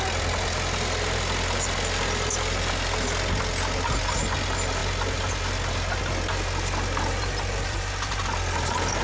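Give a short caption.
Heavy diesel earthmoving machine engine running steadily with a low drone, with a few short light clanks now and then.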